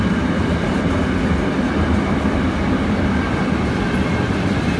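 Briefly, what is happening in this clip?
Freight train of car-carrier wagons loaded with vans rolling past.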